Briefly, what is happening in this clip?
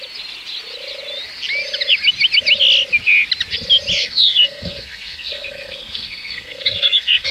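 Animal calls.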